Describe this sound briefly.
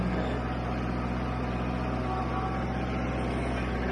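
Kubota diesel tractor engine running under load while pulling a land leveler through asphalt millings.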